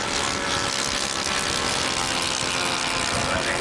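A radio-controlled model aircraft's engine and propeller running steadily.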